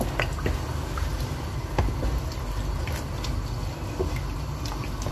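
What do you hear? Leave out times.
Wooden spoon stirring rice through meat stock in a large metal pot: soft sloshing and squelching of the wet rice, with a few faint ticks.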